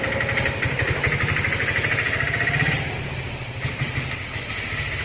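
Egg, sugar, salt and milk being mixed hard in a bowl, a fast, even rattle that eases a little about three seconds in.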